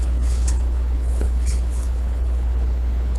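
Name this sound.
computer clicks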